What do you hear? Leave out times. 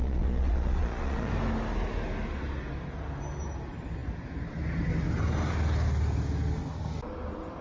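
Articulated city buses running past and through a bus stop, their diesel engines rumbling and swelling as they pull in and away, over road traffic. Hisses of air come and go.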